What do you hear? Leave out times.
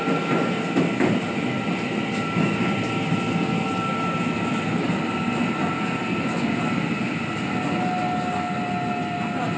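Korail Line 4 electric commuter train, set 341x44, running on the rails as heard from inside the carriage, going from open air into a tunnel.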